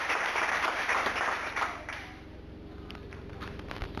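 Audience applauding with many hands clapping. It dies away a little over one and a half seconds in.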